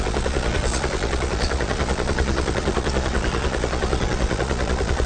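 A steady low mechanical hum that throbs evenly several times a second, with constant low hum tones beneath it.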